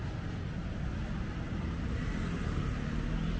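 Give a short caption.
Steady road traffic on a busy city street: vehicles running and passing, with a constant low rumble.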